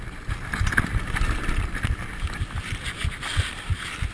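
Mountain bike rolling over a dirt forest trail: irregular low knocks and rattles from bumps over a light hiss of tyres on the ground.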